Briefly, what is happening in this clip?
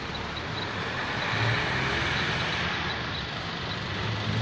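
Road traffic.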